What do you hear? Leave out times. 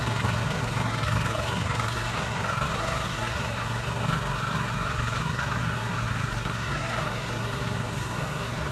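Zero-turn riding mower's engine running steadily and fairly faint.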